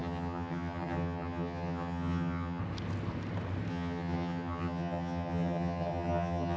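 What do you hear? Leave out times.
A car's engine hum and road noise as it drives slowly along a snow-packed road.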